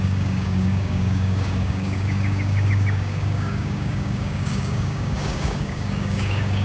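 A steady low hum, with a bird's quick trill of about six chirps about one and a half seconds in and a few faint brief hisses later on.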